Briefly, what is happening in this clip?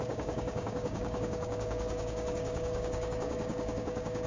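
Dillon Aero M134 minigun firing from the door of a UH-1 Huey.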